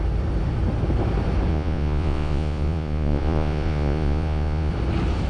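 Rough sea water rushing and splashing along a moving boat's hull, with the boat's engine running beneath and wind buffeting the microphone. A wave slaps up against the hull near the end.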